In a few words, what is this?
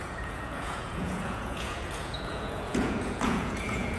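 table tennis ball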